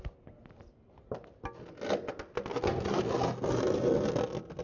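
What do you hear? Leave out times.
Scraping, rubbing and clicking as a large carved ice sculpture is handled and slid into place on its display base.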